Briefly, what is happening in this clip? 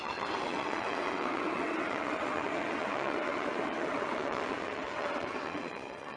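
JR East 115-series electric local train passing at close range, its wheels clattering over the rail joints with a few steady whining tones underneath.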